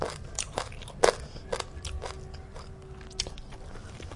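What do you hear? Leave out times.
Close-miked chewing and crunching of chicken leg curry with rice eaten by hand: many sharp crunching clicks with wet mouth sounds.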